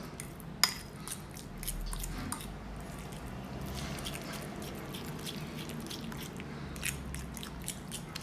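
A metal fork mashing and stirring soft cooked pumpkin in a ceramic bowl: wet squishing with repeated light clinks and scrapes of the fork against the bowl, the sharpest clink about half a second in.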